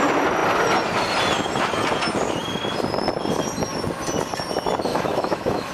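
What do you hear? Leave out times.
Scrap metal being fed into a metal shredder: a dense, continuous clatter and grinding of steel on steel, with short high metallic squeals scattered through.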